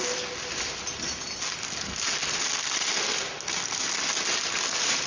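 Aerosol spray paint can hissing in several bursts of a second or so, with short gaps between.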